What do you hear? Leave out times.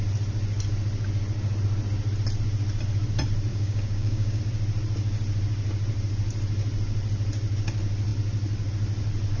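A steady low hum, with a few faint clicks and smacks of someone eating with her fingers and chewing.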